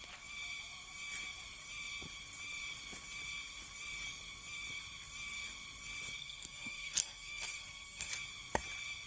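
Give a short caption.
A steady insect chorus, shrill tones held at several pitches throughout.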